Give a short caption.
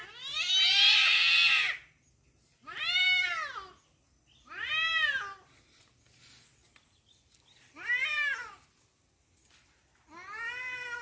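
Tomcat yowling (caterwauling) in a rivalry over a female cat: six drawn-out, wavering yowls that rise and fall in pitch. The first two are long.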